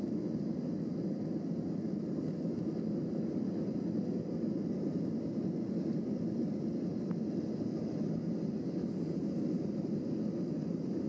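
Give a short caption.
Airbus A320's jet engines at takeoff thrust, heard from inside the cabin over the wing: a steady, deep noise as the airliner lifts off and climbs.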